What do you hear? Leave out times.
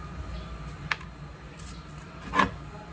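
A few scattered knocks and clicks of kitchen utensils being handled.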